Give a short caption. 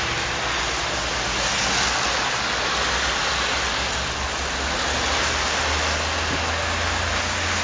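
Road traffic: cars passing on a wet road, a steady rush of tyre noise.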